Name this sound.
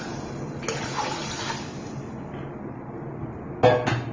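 liquid pouring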